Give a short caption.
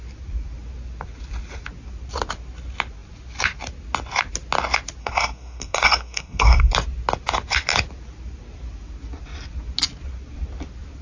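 Metal spatula scraping cream makeup out of a plastic palette, in bursts of quick scrapes and clicks separated by quiet pauses.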